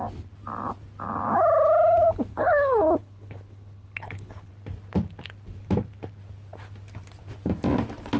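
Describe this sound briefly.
Cocker spaniel puppies play-biting, one giving short squeaky yips and whines that waver in pitch.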